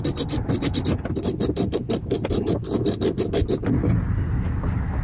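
A fast run of sharp clicks, about eight a second, from a hand tool undoing a fastener on the plastic cowl shroud under the hood. The clicking stops about three and a half seconds in, leaving faint handling of the plastic panel.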